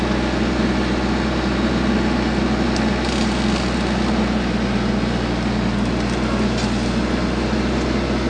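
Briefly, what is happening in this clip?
A TYM tractor's diesel engine runs steadily while a tractor-mounted tree shear cuts through brush.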